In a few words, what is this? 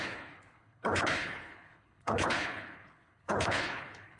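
gunshot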